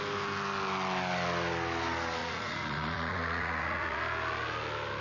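Powered paraglider (paramotor) flying past low overhead, its propeller engine droning steadily with the pitch bending as it goes by.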